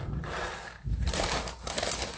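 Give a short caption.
Crinkling and rustling from handling a plastic bag of rice and a cloth sock.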